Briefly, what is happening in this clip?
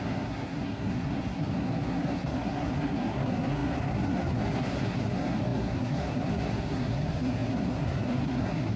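Ocean waves washing over and around shoreline rocks.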